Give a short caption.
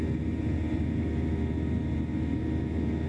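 Jet airliner cabin noise heard from a window seat: a steady engine and airflow drone with several steady whining tones laid over it.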